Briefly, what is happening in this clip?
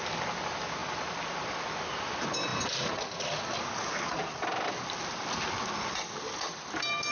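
Vintage electric tram running on street track. Its wheels click and knock over rail joints and points.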